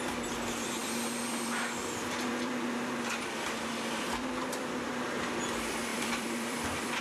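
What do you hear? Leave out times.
Heil Formula 4000 rear loader garbage truck working with its hydraulics engaged: a steady loud hum under the running truck engine as the packer panel cycles.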